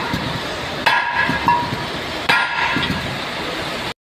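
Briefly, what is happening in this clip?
Hammer blows on a steel truck brake disc and wheel hub, irregular strikes that each ring out metallically.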